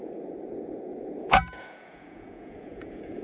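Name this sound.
air rifle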